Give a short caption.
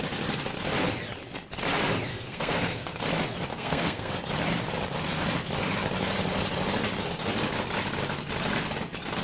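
A drag car's engine running through open, unsilenced exhaust headers, loud and crackling throughout.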